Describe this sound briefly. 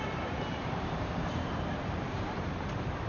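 City street traffic.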